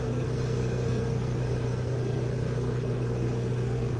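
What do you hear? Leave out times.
KTM X-Bow GT4's turbocharged four-cylinder engine heard from inside the cockpit, holding one steady note at pit-lane speed, on the speed limiter.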